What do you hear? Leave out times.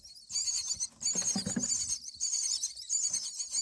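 Common myna nestlings begging: a loud, continuous chorus of rapid, high-pitched, rasping calls from chicks gaping for food, broken by a few short pauses.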